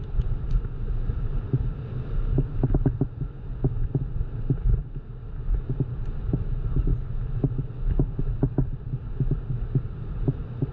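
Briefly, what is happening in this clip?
Bicycle rolling fast over a rough trail: a steady low rumble from the tyres and wind on the microphone, with frequent small rattles and knocks from the bike.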